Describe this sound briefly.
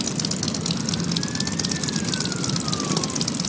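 Many motorcycle engines running together as a group ride pulls off.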